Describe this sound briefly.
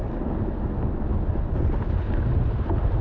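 Wind buffeting the microphone as a mountain bike rolls along a trail: a steady, loud low rumble.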